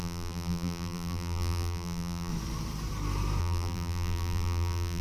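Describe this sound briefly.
JCB 3DX backhoe loader's diesel engine running steadily under working load while its backhoe arm operates.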